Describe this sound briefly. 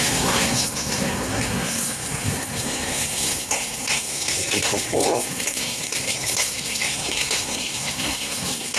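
Sliced red onion sizzling in hot oil in a stainless steel pot, a steady hiss dotted with small crackling pops.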